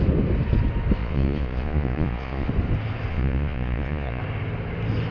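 Wind buffeting the camera microphone in uneven gusts. A low, steady hum comes in about halfway through.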